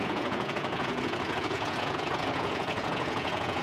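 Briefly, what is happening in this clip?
Big Thunder Mountain Railroad mine-train roller coaster running along its track: a loud, steady rumble with a fast rattle from the cars.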